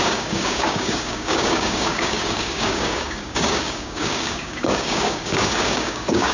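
Hands rummaging through a cardboard box of polystyrene packing peanuts, the peanuts rustling and shuffling in repeated swells, with a few sharper knocks and scrapes against the box, the loudest about four and a half seconds in.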